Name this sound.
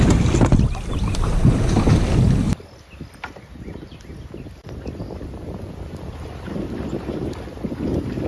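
wind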